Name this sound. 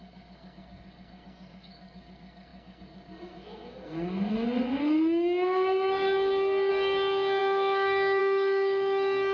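alert siren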